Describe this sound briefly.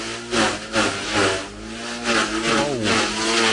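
Motor-driven garden shredder running, chopping grass for compost.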